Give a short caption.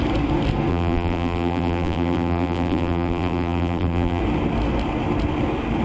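Steady wind and road noise on a bicycle-mounted camera's microphone while riding at speed.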